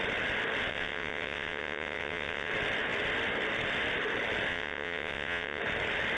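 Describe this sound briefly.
Scratch-built 180cc miniature V8 engine running steadily and loudly, a dense, even noise with no clear pitch.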